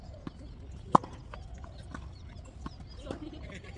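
A tennis ball struck sharply by a racket about a second in, the loudest sound, with softer knocks of balls hitting and bouncing on the hard court around it.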